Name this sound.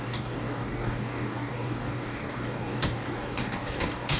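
computer keyboard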